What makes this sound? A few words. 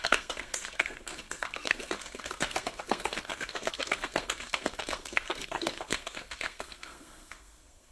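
shaken bottle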